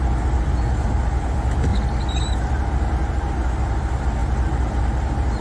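Steady low outdoor rumble, even and unchanging, with a brief faint high chirp about two seconds in.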